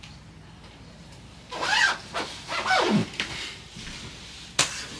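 A jacket zipper pulled in two quick rasping strokes, about two and three seconds in, followed by a sharp click near the end.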